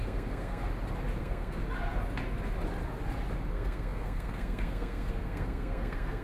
Kaohsiung Station, Taiwan - soundwalk
Toward the station hall, From the station platform